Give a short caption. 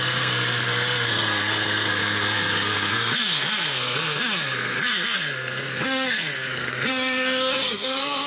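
Thunder Tiger EK4 S2 nitro RC monster truck's Pro 70BX glow engine revving up and running steadily at high revs.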